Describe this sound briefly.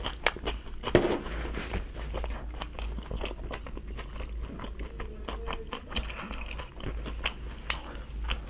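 Close-miked eating.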